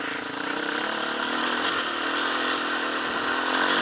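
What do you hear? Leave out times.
Enduro motorcycle engine idling quietly and steadily.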